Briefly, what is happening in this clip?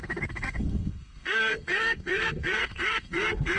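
Mallard quacking.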